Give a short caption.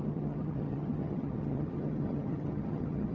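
Steady roar of jet engines and rushing air heard inside an Airbus airliner's passenger cabin on its approach to landing.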